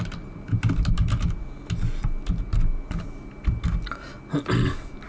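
Typing a password on a computer keyboard: a run of quick key clicks over the first four seconds, then one louder short sound near the end.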